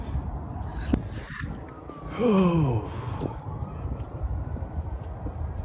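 A man's voice makes one short wordless vocal sound, about half a second long, that falls steadily in pitch about halfway through, over a steady low background rumble.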